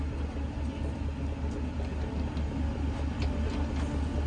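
Charter fishing boat's engine running with a steady low hum, heard from the deck.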